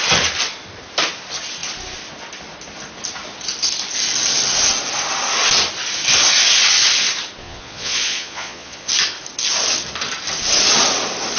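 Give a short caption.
Application tape being peeled off a vinyl cornhole wrap while hands rub the vinyl down.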